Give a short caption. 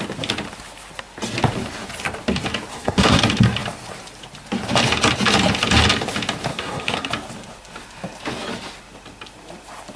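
A litter of five-week-old Airedale Terrier puppies scrabbling about in a plywood whelping box. Paws and bodies scuff the bedding and knock against the wooden walls in irregular bursts.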